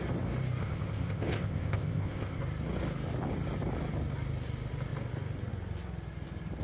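Honda Biz step-through motorcycle's small single-cylinder four-stroke engine running as it rides along, a steady low hum that eases off slightly near the end.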